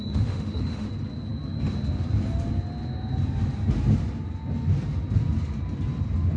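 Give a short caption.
Inside a BKM 802E low-floor tram pulling away from a stop: steady rumble of wheels on rails.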